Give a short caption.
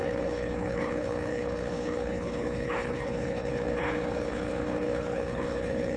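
Steady electric hum of an aquarium air pump running the tank's sponge filters.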